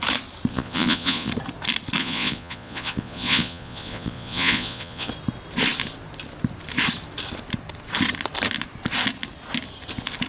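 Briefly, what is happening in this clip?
A hand mixing sliced onions into dry gram flour and rice flour in a large aluminium pot: rustling, crunchy scraping strokes of the mix against the pot.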